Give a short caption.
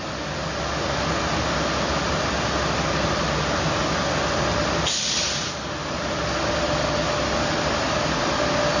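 Automatic powder coating booth running.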